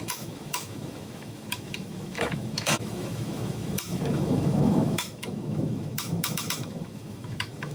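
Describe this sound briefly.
A wrench clicking and clinking against metal as bolts on a power steering pump bracket are worked loose: scattered sharp clicks.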